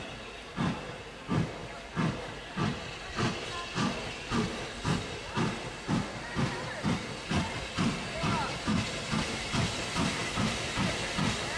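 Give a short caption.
Metropolitan Railway E class 0-4-4 tank locomotive No. 1 working steam as it approaches.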